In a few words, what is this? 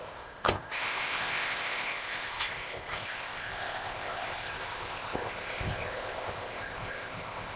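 car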